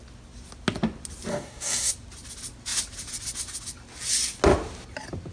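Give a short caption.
A metal spoon stirring and scraping through dry seasoned flour in a glass bowl, in short, uneven strokes.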